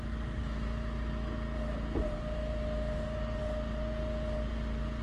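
Engine running steadily aboard a small fishing boat. A thin, steady whine comes in with a short knock about two seconds in and holds for a couple of seconds.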